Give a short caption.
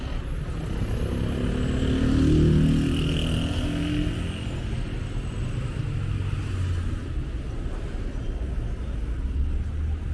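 City street traffic: cars and motorcycles passing, with a steady low rumble of engines and tyres.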